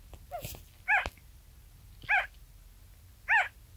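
Newborn corgi puppy crying: short, high, mewing squeaks that rise and fall in pitch, about one every second and a bit, four in all, the first one faint.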